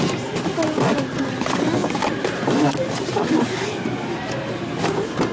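Busy store background: faint distant voices with scattered knocks and clatter.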